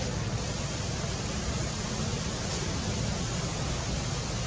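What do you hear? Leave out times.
Steady outdoor background noise: an even hiss with a low rumble underneath and a few faint ticks, with no monkey calls.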